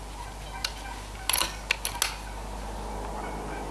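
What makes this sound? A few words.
air rifle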